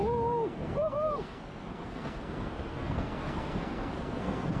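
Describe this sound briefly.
Steady rushing of river rapid water, a dense hiss and roar of white water around a kayak, with wind on the microphone.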